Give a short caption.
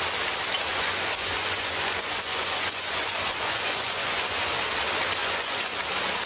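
Steady heavy rain, a constant even hiss with no thunder.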